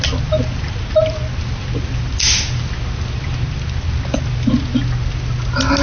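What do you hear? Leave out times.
A man's tense breathing and short strained whimpers over a steady low hum.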